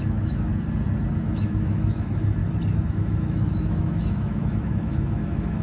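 Cat GC40K forklift's LPG engine running steadily at low speed as the truck creeps across the gravel. Faint bird chirps sound now and then above it.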